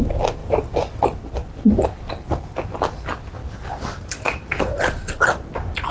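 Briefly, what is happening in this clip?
Close-miked chewing of lightly cooked, crunchy vegetables.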